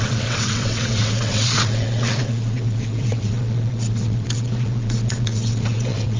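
Dry-erase eraser wiping across a clear plastic sheet protector, then an Expo chisel-tip dry-erase marker writing digits on it in short strokes, over a steady low hum.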